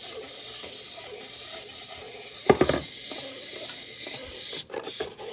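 A small plastic wind-up toy figure whirring on a plastic tub lid, with one loud plastic clatter about two and a half seconds in as it tips over onto the lid; a few light plastic clicks follow near the end.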